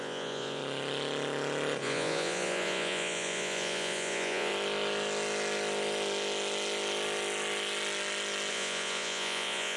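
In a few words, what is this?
tractor engine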